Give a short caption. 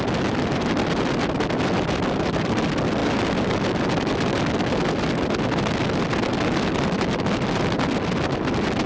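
Motorboat running fast on open water, about 40 mph: a loud, steady rush of wind on the microphone mixed with engine and hull noise, unchanging throughout.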